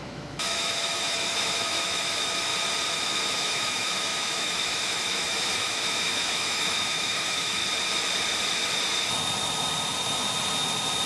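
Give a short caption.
F-35B Lightning II jet engine (Pratt & Whitney F135 turbofan) running on the ground: a steady rushing noise with a high-pitched turbine whine held on several steady tones.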